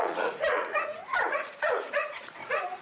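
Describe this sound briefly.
Dogs barking in a kennel yard.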